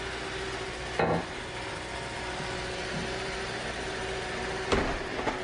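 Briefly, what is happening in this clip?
iRobot Roomba robot vacuum running: a steady motor and brush whir with a constant hum.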